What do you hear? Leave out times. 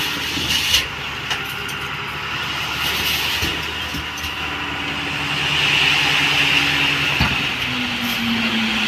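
Tipper dump truck's diesel engine running at raised revs to drive the hydraulic hoist as the body lifts and tips its load of stone dust, the engine pitch stepping up and down.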